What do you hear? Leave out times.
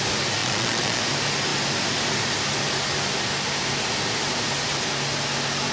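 Steady low hum under an even hiss: background room noise, with no distinct event.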